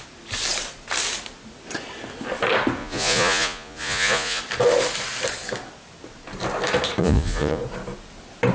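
Plastic bags of drone propellers crinkling and rustling as they are handled and shuffled across a wooden tabletop, with light clicks of small items being set down. A low thump about three-quarters of the way in.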